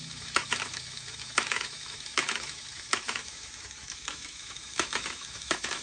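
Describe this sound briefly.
LEGO Technic Great Ball Contraption module running: its gears and rotating arms give a steady plastic rattle, with sharp clicks and clacks as the small plastic balls are picked up and dropped.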